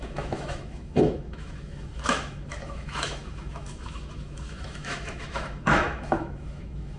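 A small cardboard box being opened and a power adapter slid out and handled: cardboard rubbing and scraping, with several sharp clicks and knocks, the loudest about five and a half seconds in.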